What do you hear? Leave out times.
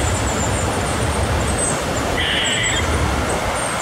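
Eastern gray squirrel barking its alert call.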